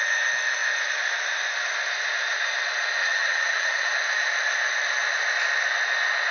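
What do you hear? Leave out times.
SoundTraxx Tsunami sound decoders in two HO-scale model diesel locomotives, an SD40-2 and an SD60, playing diesel engine and turbocharger sound through their small onboard speakers, thin and tinny with no low end.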